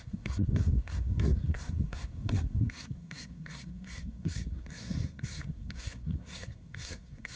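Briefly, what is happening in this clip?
Knife blade scraping the bark off a fresh dogwood stick in short, quick, regular strokes.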